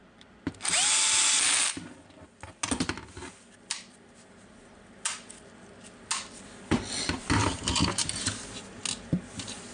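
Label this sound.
cordless drill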